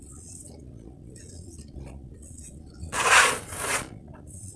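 Kitchen knife scoring a raw chicken breast on a plastic cutting board: faint scratchy strokes, then a louder scraping stroke about three seconds in, followed by a shorter one.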